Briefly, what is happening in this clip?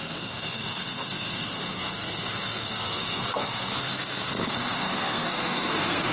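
Insects trilling steadily in high continuous tones.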